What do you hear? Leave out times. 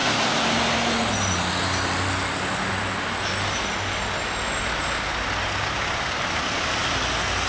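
Street traffic: cars driving past and an articulated diesel transit bus running, with a continuous engine and road rumble.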